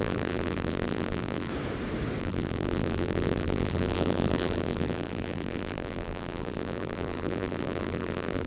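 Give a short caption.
Surf breaking and washing over a rocky shoreline: a steady rush of sea water.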